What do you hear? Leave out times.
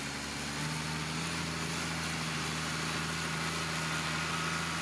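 A 140-horsepower Deutz-Fahr tractor's Deutz diesel engine running steadily under load while pulling a five-furrow plough through heavy ploughing.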